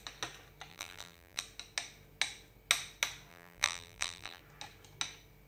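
A metal spoon clinking and tapping against a ceramic bowl as thick barley porridge is smoothed and pressed into shape: short, irregular clinks, about two or three a second.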